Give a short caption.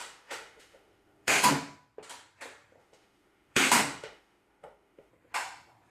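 Spring-powered Nerf Rival Knockout blaster being primed and fired, a series of sharp plastic clacks and pops.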